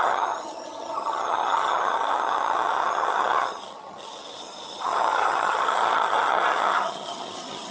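Sound chip in a 7mm-scale Heljan class 37 diesel locomotive model playing through the model's speaker as it runs: loud sustained sounds that switch on and off abruptly three times, the first brief and the others about two to two and a half seconds long, with a quieter steady engine-like sound between them.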